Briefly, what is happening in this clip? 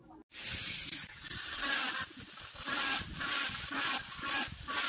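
A small corded handheld tool piercing holes along the printed outline on a PVC pipe.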